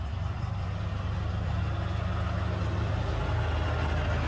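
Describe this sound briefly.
John Deere 5310 tractor's three-cylinder diesel engine running steadily, heard close up from the hood.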